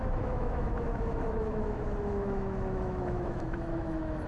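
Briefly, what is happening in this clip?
Electric motor whine of an Ariel Rider Kepler e-bike under way. The whine holds steady.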